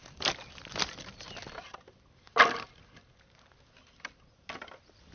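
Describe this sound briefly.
Dry twigs and sticks snapping and knocking together as kindling and split wood are laid on a campfire. There are several sharp cracks.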